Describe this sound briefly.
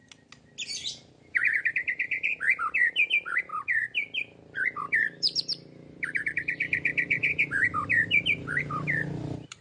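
White-rumped shama singing: varied whistled phrases separated by short pauses.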